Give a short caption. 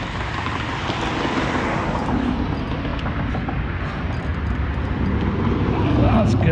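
Steady rush of road traffic passing beside the bridge, mixed with wind on the microphone.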